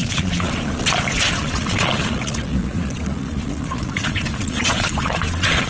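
Short splashes in shallow muddy water as hands grab at a fish in a flooded rice-field puddle: a few quick splashes about half a second in and another cluster near the end, with little in between.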